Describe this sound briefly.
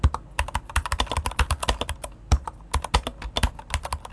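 Fast continuous typing on an ilovbee i61 hot-swappable 60% mechanical keyboard with its stock ilovbee Red linear switches and PBT keycaps: a dense run of keystrokes.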